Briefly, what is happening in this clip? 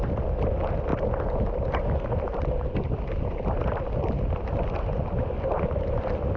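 Mountain bike ridden down a dry dirt trail, heard through an action camera's microphone: steady wind rumble on the mic with tyre noise and frequent short rattles and knocks from the bike over rough ground.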